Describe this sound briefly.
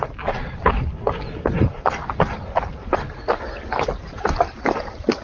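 Footsteps over stony, grassy ground, with many irregular clicks and crunches, and wind buffeting the microphone.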